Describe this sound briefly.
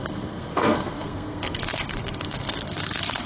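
Clear plastic wrapper of a hanger pack of basketball trading cards crinkling and tearing as it is opened and the cards are pulled out, in irregular rustles and crackles.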